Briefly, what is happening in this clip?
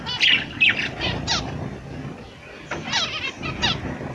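Small cage birds chirping: short, high chirps and squawks repeated irregularly throughout.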